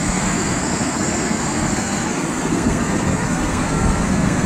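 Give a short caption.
Muddy floodwater rushing and churning in a steady torrent, scouring away the railway embankment after heavy rain.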